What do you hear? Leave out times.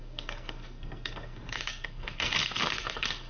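Cardboard and paper packaging of an iPhone 12 Pro box being handled and torn open: a few sharp clicks and taps.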